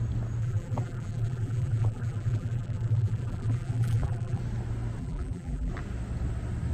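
A steady low mechanical hum, like an engine or ventilation unit running, with a few faint clicks.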